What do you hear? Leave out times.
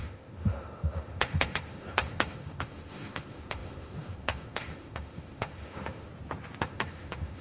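Chalk on a blackboard: a faint, irregular series of short taps and scratches as words are written.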